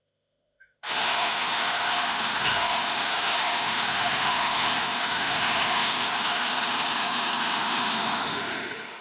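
Handheld electric mixer with wire whisk beaters switched on about half a second in, running steadily as it beats a liquid batter. Near the end it is switched off and winds down with a falling whine.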